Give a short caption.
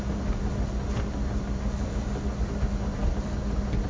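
Steady mechanical hum of rows of laundromat washing machines running.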